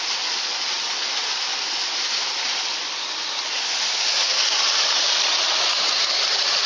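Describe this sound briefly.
A small mountain stream rushing and splashing over rocks just below the microphone.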